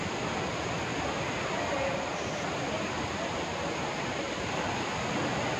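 Kapila Theertham waterfall in spate after heavy rain: a loud, steady rush of falling water.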